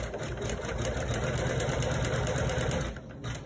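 Janome computerized embroidery machine stitching, its needle going up and down in a rapid, even rhythm; the sound drops in level about two and a half seconds in.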